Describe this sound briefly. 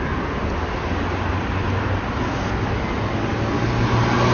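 Road traffic on a busy multi-lane city street.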